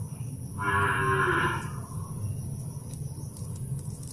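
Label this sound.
animal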